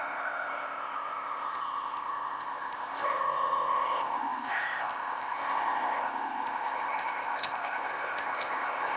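A model Class 40 locomotive's sound decoder plays a recorded English Electric diesel engine running, through the model's small speakers. A little over two and a half seconds in, the two-tone horn sounds three times: a long low note, a short higher note, then another long low note. A single sharp click follows near the end.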